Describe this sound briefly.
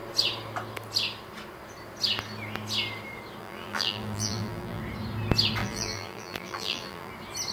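A small songbird chirping over and over.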